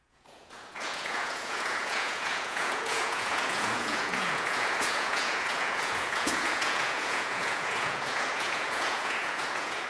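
Audience applauding: the clapping starts about half a second in, holds steady, and fades out near the end.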